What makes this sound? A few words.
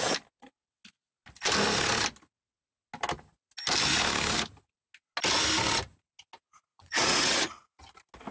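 impact wrench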